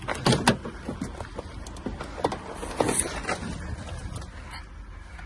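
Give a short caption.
A scatter of knocks and clunks from a person handling the driver's door and sitting down into a car's driver's seat.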